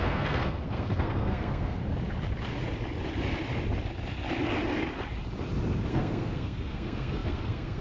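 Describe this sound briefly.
Wind rushing over a helmet-mounted GoPro Hero 7 Black's microphone at about 15 mph on a ski run.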